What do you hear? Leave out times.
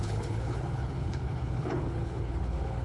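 Steady low diesel engine running from a Komatsu HB205-1 hybrid excavator and a dump truck as the excavator loads soil into the truck's bed. A few sharp knocks and thuds come now and then.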